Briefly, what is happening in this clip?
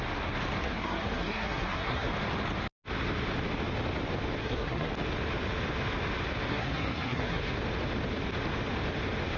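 Triumph Tiger motorcycle at high speed, about 170–180 km/h: a steady rush of wind on the handlebar camera's microphone over the engine's drone.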